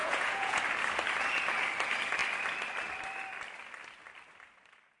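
Audience applauding, with dense clapping that fades out over the last second or so.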